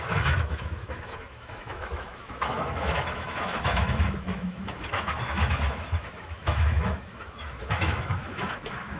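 Wind buffeting the microphone in irregular gusts, over the wash of small waves breaking on the shore.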